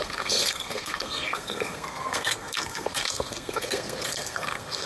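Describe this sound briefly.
Eating by hand from a steel plate: fingers mashing rice and curry and mouth sounds of chewing and lip-smacking, heard as irregular small clicks and squelches.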